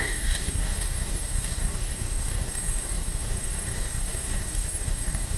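Low, steady background rumble with no distinct events, along with a faint constant high-pitched whine.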